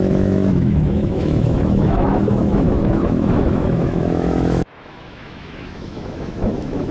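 Wind rumbling on a camera microphone while riding a road bike, with a motor vehicle's engine running nearby in the first half. The sound cuts off abruptly about four and a half seconds in, then the wind rumble builds up again, with a couple of thumps near the end.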